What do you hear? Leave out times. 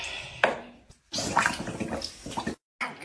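Water sloshing and splashing in a plastic tub as a small dog is bathed, with sharp scrubbing strokes.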